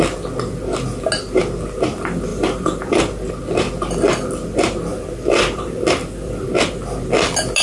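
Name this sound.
chewing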